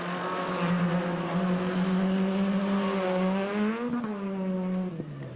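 Rally car engine held at high revs as the car drives past. Its pitch rises slightly, then drops as it passes, about three and a half seconds in. The sound cuts off abruptly near the end.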